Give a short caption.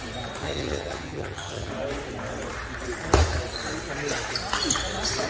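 Table tennis rallies: the ball clicking off paddles and the table.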